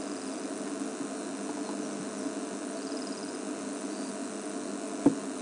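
Game-drive vehicle's engine idling steadily, with a single sharp click near the end.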